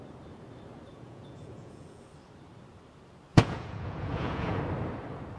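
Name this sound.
fireworks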